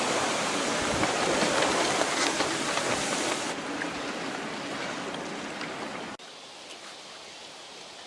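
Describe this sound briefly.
Steady rushing noise of wind and water around a sailing yacht under way.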